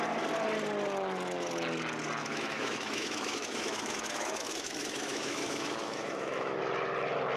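Corsair FG-1D fighter's Pratt & Whitney R-2800 radial engine at takeoff power as the plane rolls past and lifts off. Its pitch falls as it goes by, then it drones on steadily as it climbs away.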